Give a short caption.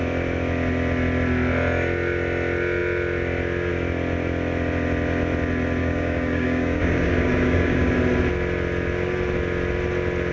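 Outboard motor of an Argo Cat 15 speed boat running hard at high cruising speed, a steady engine note that dips and picks up again in pitch a couple of times.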